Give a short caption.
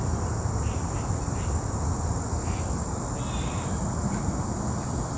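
Summer insect chorus: a steady, high-pitched trill with short chirps here and there, over a low rumble.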